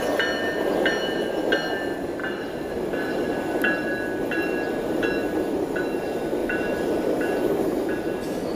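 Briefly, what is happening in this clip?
GO Transit bilevel commuter train rolling past, its rumble growing louder as it nears.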